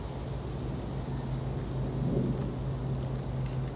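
Wind rumbling on the microphone with a steady low hum, swelling briefly a little past halfway, over a few faint crisp ticks of a Highland cow tearing and chewing grass.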